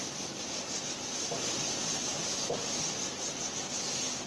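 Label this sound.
whiteboard eraser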